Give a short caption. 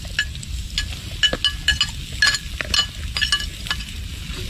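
Metal utensil clinking and stirring in a metal cooking pot: about fifteen light, irregular taps, each ringing briefly at the same pitch, over a low steady rumble.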